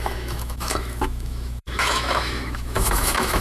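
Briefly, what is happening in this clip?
Hands handling model-kit parts: a few light clicks.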